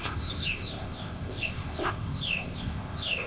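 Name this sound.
chick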